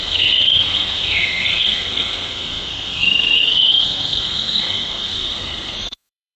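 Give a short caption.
A steady, high-pitched chorus of small creatures calling in the dark.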